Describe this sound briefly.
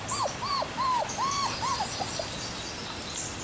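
English Shepherd puppy whining and yipping.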